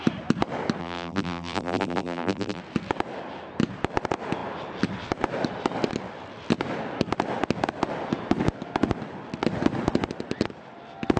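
Consumer (Class C) fireworks going off: aerial bursts with a rapid, near-continuous string of sharp pops and crackles, easing briefly near the end.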